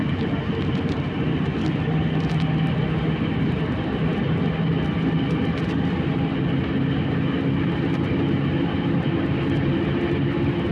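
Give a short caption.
Cabin noise of a moving trolleybus: a steady rumble of the electric drive and tyres on the road, with a hum whose tones fade and shift in pitch.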